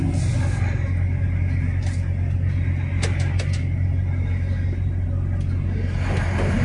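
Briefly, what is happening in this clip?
A truck's diesel engine running in a steady low drone, heard from inside the cab while driving, with a few faint knocks and rattles.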